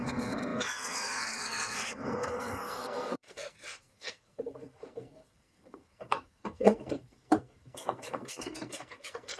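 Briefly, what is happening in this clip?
Steel tube clamped in a vise being worked with a tool: several stretches of steady grinding and rasping of metal, cut off abruptly between them.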